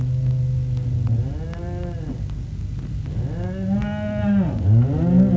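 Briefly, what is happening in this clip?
Cattle mooing: a string of long moos one after another, some overlapping, as from a herd.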